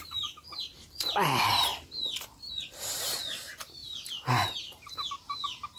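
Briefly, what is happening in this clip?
Chickens calling.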